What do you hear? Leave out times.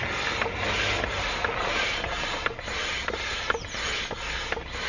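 Manual air pump inflating an inflatable boat.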